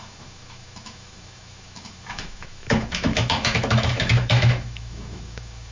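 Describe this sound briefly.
Computer keyboard typing.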